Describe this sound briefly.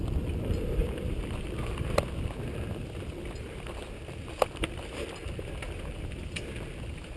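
Mountain bike rolling fast along a dirt singletrack: a low rumble of tyres on the trail and wind buffeting the camera's microphone.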